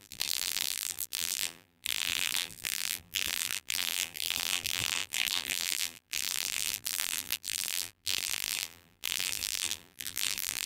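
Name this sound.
clay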